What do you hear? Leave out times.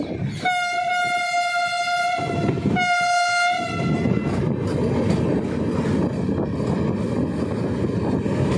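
Indian Railways train running with steady rail noise.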